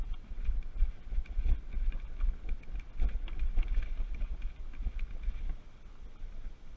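Wind buffeting the microphone of a mountain bike's onboard camera, with irregular rattles and knocks as the bike rides over a rough forest singletrack.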